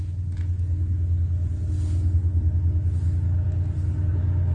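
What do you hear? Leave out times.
Class 68 diesel locomotive approaching on a TransPennine Express train: a low, steady engine drone that grows louder throughout.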